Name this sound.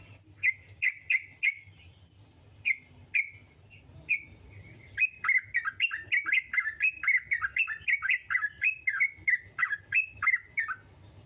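bulbul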